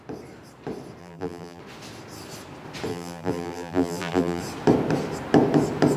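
A pen writing on a board: a series of short scratching and tapping strokes, sparse at first and louder and more frequent from about two and a half seconds in.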